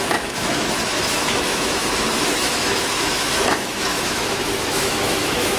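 A semi-automatic crimping machine running with steady machine noise, with three sharp clacks as the press strokes crimp wire terminals into three-pin plug inserts.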